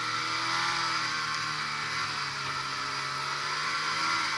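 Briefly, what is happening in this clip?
Ski-Doo Mach Z 1000 SDI snowmobile's two-stroke engine pulling steadily at high revs while riding, its pitch rising and falling slightly with the throttle.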